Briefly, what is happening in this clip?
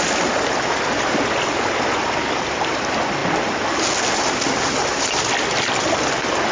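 Steady rushing of a flowing stream or river, dropping abruptly in level a few times.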